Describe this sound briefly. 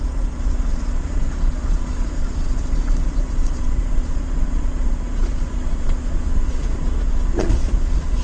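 Off-road vehicle's engine idling steadily at a standstill, heard from inside the cab as a low rumble.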